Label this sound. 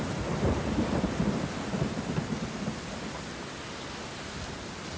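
thunderstorm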